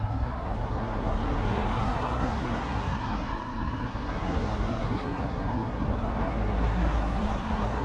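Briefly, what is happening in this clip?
Road traffic on a city street.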